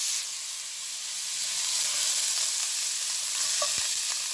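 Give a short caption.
Beef chunks sizzling in a nonstick pot with ginger and onion, stirred with a spatula, with a steady hiss and scattered knocks and scrapes of the spatula against the pot.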